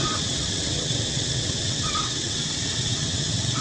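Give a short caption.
Steady insect chorus: several high, shrill tones held without a break.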